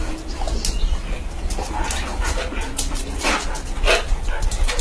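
A dog eating from a plastic slow-feeder bowl, with irregular clicks, a few of them louder.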